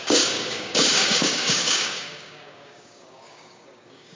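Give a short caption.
Barbell loaded with bumper plates dropped onto a lifting platform and bouncing.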